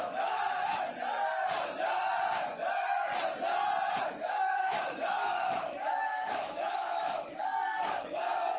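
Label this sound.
chest-beating crowd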